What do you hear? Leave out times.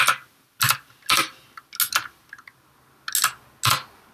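Keystrokes on a computer keyboard: single key presses typed slowly and unevenly, with short pauses between them.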